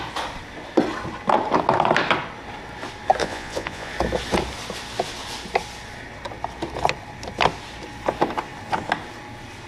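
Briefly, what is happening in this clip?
Hard plastic parts of a sushi-making machine being handled by hand: irregular clicks, knocks and clatters as a tray, gears and a cover plate are lifted off and fitted onto metal shafts.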